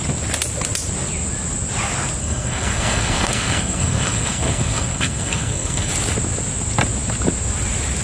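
Insects droning steadily on one high pitch, with a few sharp clicks and knocks scattered through it, the loudest around half a second in and again near the end.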